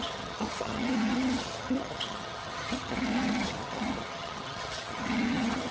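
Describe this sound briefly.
Sewer inspection camera's push cable being pulled back through a drain line in strokes.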